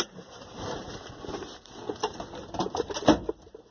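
Irregular clicks and knocks of handling inside an old truck cab, the sharpest near the start and about three seconds in.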